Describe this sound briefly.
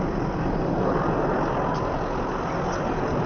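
Several helicopters flying overhead in formation, their rotors and engines making a steady, even noise.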